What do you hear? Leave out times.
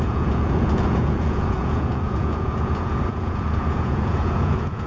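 Volvo B7TL double-decker bus on the move, heard from the upper deck: the low drone of its six-cylinder diesel engine with road noise and interior rattles.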